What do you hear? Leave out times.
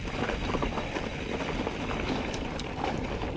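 Santa Cruz Tallboy mountain bike ridden over rocky trail: a steady rumble of tyres on rock and wind on the microphone, with scattered knocks and clatters from the bike over rough ground.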